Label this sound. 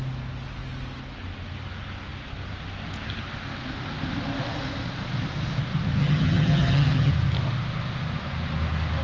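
motor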